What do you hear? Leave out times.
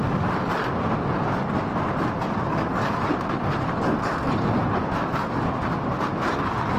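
Passenger train running across a steel truss girder bridge: a steady rumble of wheels on the rails, heard from an open coach door.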